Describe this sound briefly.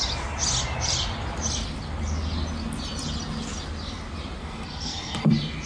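Small birds chirping continually over a low outdoor rumble.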